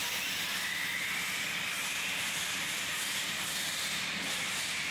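Electric off-road RC cars running on a dirt track: a high motor whine that slowly rises and falls over a steady hiss.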